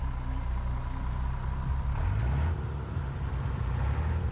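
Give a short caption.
Off-road trial truck's engine running under load as the truck crawls and climbs through a dirt pit.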